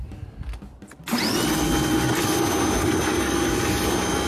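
Electric pressure washer starting up a little over a second in and running steadily with a high motor whine, as its wand sprays water.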